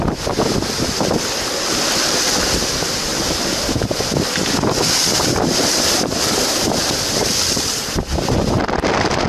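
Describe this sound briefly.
Storm wind buffeting the microphone in loud, uneven gusts over the rushing of heavy surf.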